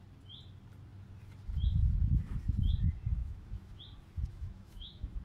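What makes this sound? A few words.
bird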